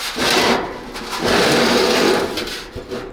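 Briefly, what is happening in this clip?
The gas heater's steel cabinet is slid and turned across a wooden workbench, scraping.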